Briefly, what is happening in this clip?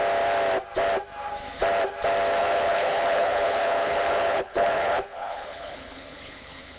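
Steam whistles being blown on a steam engine. First a chord whistle of several notes sounds in a run of short blasts.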